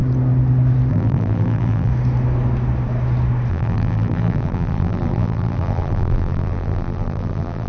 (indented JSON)
{
  "title": "Latvia, Jurmala, elecric train in the centre",
  "date": "2012-08-15 10:00:00",
  "latitude": "56.97",
  "longitude": "23.80",
  "altitude": "4",
  "timezone": "Europe/Riga"
}